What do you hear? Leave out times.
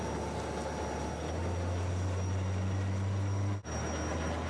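Off-road vehicle's engine running over a rough dirt trail, heard from inside the cab with the jolting and rattle of the ride.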